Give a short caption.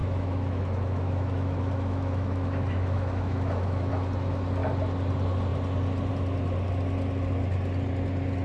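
Steady drone of the SUZ 500 track renewal train's engines and machinery, a low hum with a few fixed tones.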